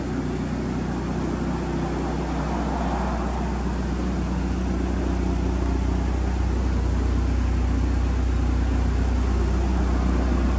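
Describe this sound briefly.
Mitsubishi Lancer Evolution VIII's turbocharged 2.0-litre four-cylinder engine idling steadily.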